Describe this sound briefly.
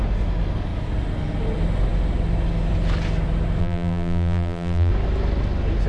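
Forklift engine running steadily at idle while it holds a fuel tank in place, with brief bits of talk over it.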